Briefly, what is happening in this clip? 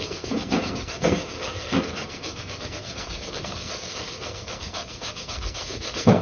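Fast back-and-forth rubbing on sketchbook paper, a faint, even scratchy rhythm.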